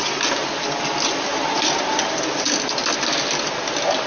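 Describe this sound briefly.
Thin steel wire mesh of a TV antenna's grid reflector clicking and tapping against a wooden tabletop as it is bent and pressed flat by hand, in irregular light clicks. A steady low hum runs underneath.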